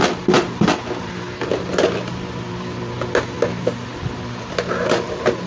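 Fingers tapping on a hollow pink plastic toy makeup case, six sharp taps at about three a second, followed by a few scattered plastic clicks as the case is handled and its clasps worked open.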